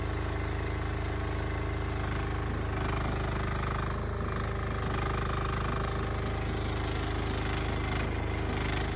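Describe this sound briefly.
HT08 mini excavator's engine running steadily, with a higher whine that comes and goes several times.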